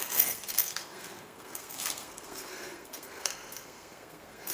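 Light, scattered clicks and rustles of small screws and fittings being picked up and sorted by hand.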